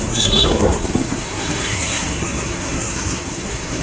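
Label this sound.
motorcycle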